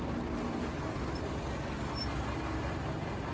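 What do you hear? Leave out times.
Steady traffic noise of a busy street, a continuous low rumble of passing vehicles.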